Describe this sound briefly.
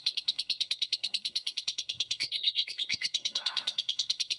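Lovebird's ngekek.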